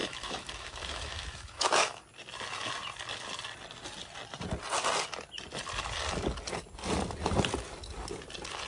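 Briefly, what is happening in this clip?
Dry cat kibble being scooped by hand and poured into plastic bottles: a crinkling, rattling patter of pellets on plastic.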